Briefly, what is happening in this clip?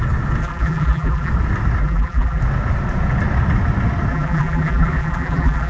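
A steady low engine-like rumble with faint steady tones above it, with no change in pace.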